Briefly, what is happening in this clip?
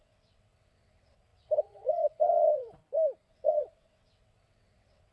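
Spotted dove (tekukur) calling in its 'kuk 2' style.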